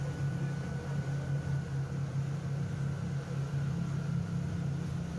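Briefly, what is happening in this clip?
Motorboat engine running steadily at cruising speed, a low drone, over the rush of the boat's wake.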